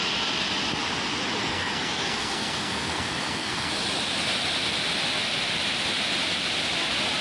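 Steady rush of a mountain waterfall pouring down a rock face in two strands, dipping slightly about two and a half seconds in and then swelling again.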